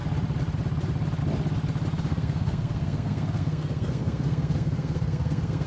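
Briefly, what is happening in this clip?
Yamaha Banshee's twin-cylinder two-stroke engine idling steadily, heard close to its twin chrome expansion-chamber pipes.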